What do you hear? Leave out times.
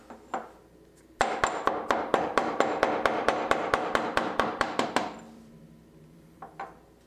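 Rubber mallet tapping a socket to drive a new countershaft seal into a KTM 250 SX engine case.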